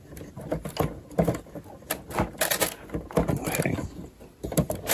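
Irregular small clicks and taps of plastic LEGO bricks and plates being handled, with a few sharper knocks in the middle and near the end.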